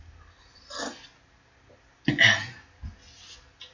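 Breathing and sipping sounds from a person drinking from a cup: a short one about a second in and a louder one a little past halfway, with a faint knock after it.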